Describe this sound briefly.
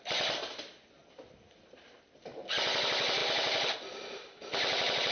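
Airsoft gun firing on full auto.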